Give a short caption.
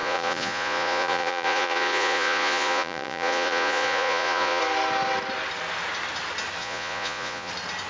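Diesel freight locomotive's air horn sounding a chord of several notes in four long blasts for a grade crossing as the train approaches; the last two blasts come almost back to back. The train's running noise is heard between blasts.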